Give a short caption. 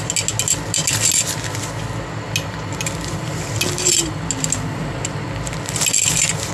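Dried fish frying in shallow oil in a nonstick pan: scattered crackling pops from the hot oil, with clusters of metallic clicks from tongs against the pan as the pieces are turned.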